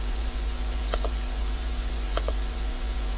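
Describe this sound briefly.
Computer mouse button clicks.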